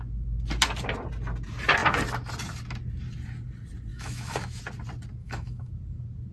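Paper being handled on a craft cutting mat: a large sheet and a card file folder rustling and sliding across it in a few bursts, with a few light knocks.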